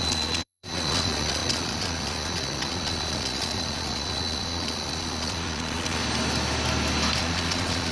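Corn puff snack extruder running steadily, with a low hum, an even mechanical hiss and a steady high-pitched whine, while puffed corn comes out in a continuous rope. The sound cuts out completely for a moment just under half a second in.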